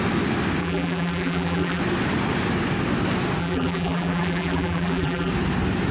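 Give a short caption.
Steady background noise with a low, even hum running under it and a few faint ticks; no animal call or distinct event stands out.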